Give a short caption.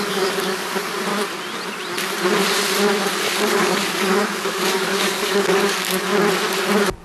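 A few short, high chirping calls of small birds.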